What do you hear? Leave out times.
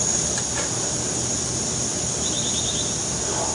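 Insects trilling on one steady high note over a low outdoor hiss.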